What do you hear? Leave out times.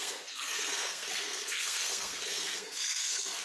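A cow being milked by hand: streams of milk squirting from the teats into a pail that already holds milk, a steady liquid rush.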